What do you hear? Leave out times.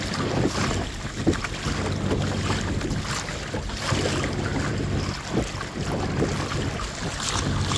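Wind buffeting the microphone in uneven gusts, with water splashing against the hull of a Hobie sailing kayak on choppy water.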